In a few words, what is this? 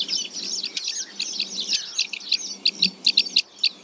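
birds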